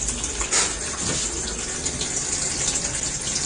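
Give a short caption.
Water pouring steadily into the wash tub of a Sharp washing machine, filling it to test that a newly replaced drain-valve rubber seal holds water.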